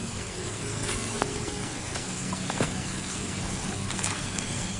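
A few short, faint taps and rustles of a small freshly caught fish being handled and unhooked on the line, heard over a steady outdoor hiss.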